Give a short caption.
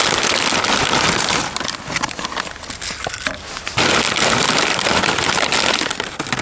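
Plastic food bags crinkling and rustling in about five bursts.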